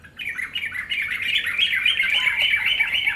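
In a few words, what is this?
dove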